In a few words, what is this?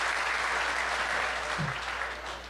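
audience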